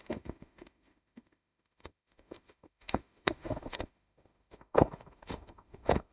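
Soft, irregular clicks and rustles from a person walking on grass with a handheld camera, sparse at first and growing louder and busier from about four and a half seconds in.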